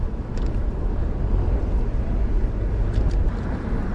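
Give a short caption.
City street traffic heard from a moving bicycle.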